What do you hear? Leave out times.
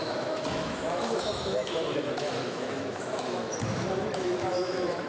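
Table tennis balls clicking on bats and tables at several tables at once, in irregular light ticks, over a steady murmur of voices in a large hall.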